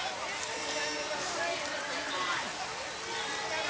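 Many women's voices chanting together in a Pulapese dance, several pitches overlapping, over the steady hiss of rain.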